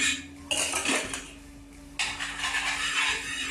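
A utensil scraping and clinking on a frying pan as oil is spread over it, in a short burst at the start and a longer stretch from about halfway on, with a steady low hum underneath.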